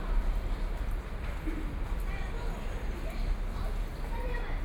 Madang Road, Shanghai - soundwalk
Walking in the noisy street, Then enter the old community inside, Pedestrians, Traffic Sound, Binaural recording, Zoom H6+ Soundman OKM II ( SoundMap20131126- 33)
Shanghai, China, 26 November 2013